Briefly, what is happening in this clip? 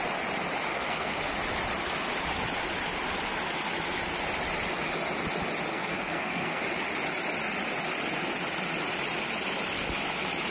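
Spring water gushing from a long row of pipe spouts and splashing into a concrete channel: a steady rush and splash of many falling streams.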